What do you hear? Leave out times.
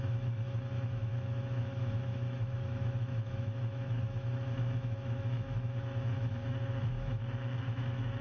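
The 400-plus horsepower diesel engine and hydraulics of a tracked stump-destroyer machine running hard under load as its rotary cutter head planes a stump into chips. A steady deep drone.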